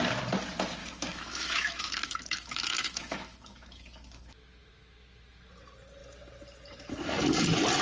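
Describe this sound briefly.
Toilet flush tailing off into trickles of water.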